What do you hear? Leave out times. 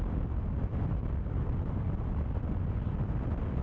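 Loud, steady wind rush buffeting the microphone on a Yamaha NMAX scooter accelerating at full throttle toward its top speed of about 110 km/h.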